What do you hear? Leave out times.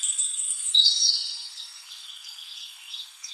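Songbirds singing.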